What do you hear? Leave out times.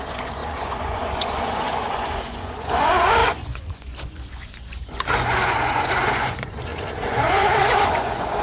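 ZP 1001 RC crawler's electric motor and gears whining as it drives, pulling a loaded trailer through shallow muddy water, with water splashing and churning around the tyres.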